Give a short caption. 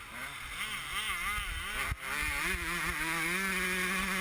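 125cc two-stroke motocross bike engine heard from on board, revving hard and backing off again and again as the rider runs the dirt track.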